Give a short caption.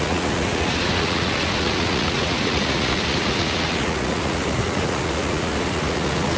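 Fast mountain stream rushing through rapids over boulders: a steady wash of white water.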